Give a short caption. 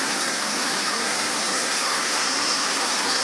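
A 42-foot Fountain powerboat's 1050 hp Cobra engines running at high speed under a steady rush of wind and spray.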